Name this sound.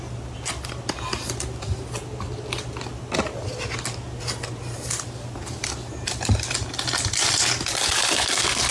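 card pack wrapper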